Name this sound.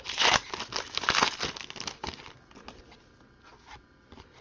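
card pack wrapper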